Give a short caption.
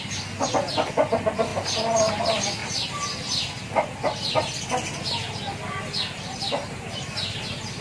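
Chickens.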